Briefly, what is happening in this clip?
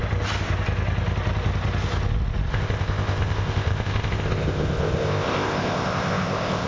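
Polaris RZR Pro XP's turbocharged twin-cylinder engine running on the dyno.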